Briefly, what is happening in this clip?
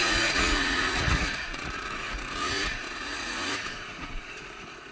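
Enduro dirt bike engine revving up and down again and again under changing throttle, with a few sharp knocks from the bike jolting over rough ground.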